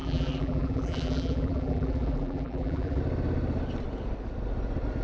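Motorcycle engine running steadily at an even pitch while riding, with a haze of road and wind noise.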